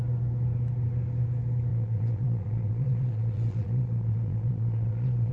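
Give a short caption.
A steady low hum, like a fan or other machine running in the room, with faint soft clicks and taps from hands pressing and placing clay coils on a plastic-covered board.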